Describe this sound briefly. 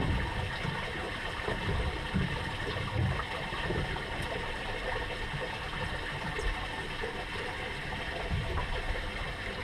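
Water slapping and lapping against the hull of a small fishing boat lying still.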